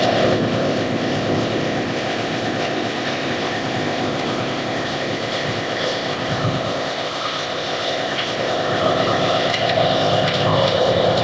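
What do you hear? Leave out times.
Oliver 1950-T tractor's diesel engine working hard under load as it pulls a tandem disk harrow.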